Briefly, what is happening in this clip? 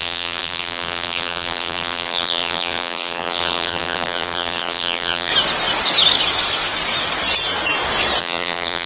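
Tinkling wind chimes and high chirping calls over a light hiss, an outdoor ambience.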